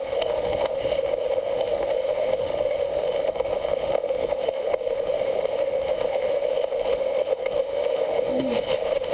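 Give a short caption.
Steady rushing wind and riding noise picked up by a camera on a cyclocross racer's bike or helmet during the race.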